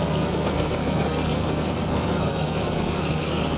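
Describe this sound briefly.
Steady road and engine noise inside a moving car's cabin.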